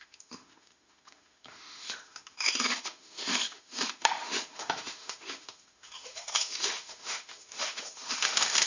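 Crunchy cauldron-cooked jalapeño cheddar potato chips being chewed. The crunching comes in irregular bursts of crackling, starting about one and a half seconds in.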